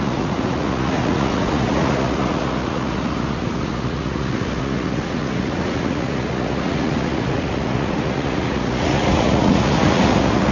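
Steady rushing noise that swells to its loudest about nine and a half seconds in, then eases back.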